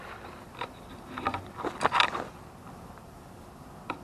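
A quick run of rustles and scrapes, loudest about two seconds in, like leafy bankside bushes brushing against the camera as it moves, then a single click near the end.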